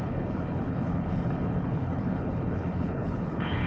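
Steady low rumble of road and engine noise heard inside a car's cabin while it drives at about 65 km/h.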